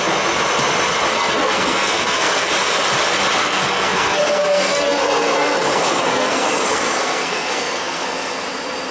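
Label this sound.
train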